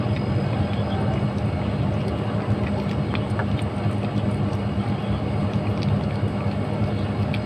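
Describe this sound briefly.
A kitten eating dry kibble from a plate.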